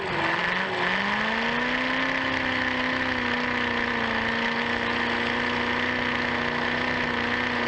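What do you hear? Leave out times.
Demolition derby car's engine running through open, upright exhaust headers, revved up and down again and again as the car manoeuvres.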